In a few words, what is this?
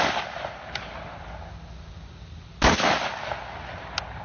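rifle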